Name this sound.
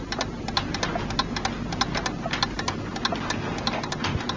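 clock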